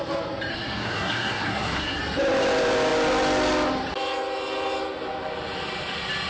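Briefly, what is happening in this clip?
Diesel freight locomotives passing with their multi-note chime horns sounding.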